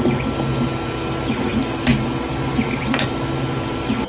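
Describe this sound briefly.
Ender 3 3D printer's fans humming steadily with a faint whine, while printed plastic gears are lifted off the bed with pliers, giving a few sharp clicks and knocks.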